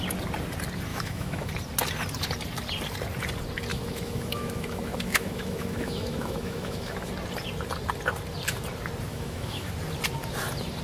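Short animal calls and scattered sharp clicks and knocks over a steady low background hum.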